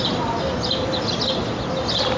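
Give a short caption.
Small birds chirping in the background: many quick, high chirps repeating throughout.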